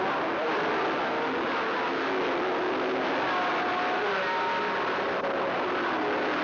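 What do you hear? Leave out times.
A pack of Can-Am Group 7 sports racing cars with big, highly modified American engines running at race speed. It is a steady, dense engine sound with several engine pitches overlapping and gliding as cars go by.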